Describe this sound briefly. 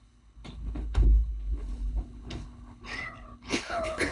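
A cat wailing and meowing in long, drawn-out calls that bend up and down.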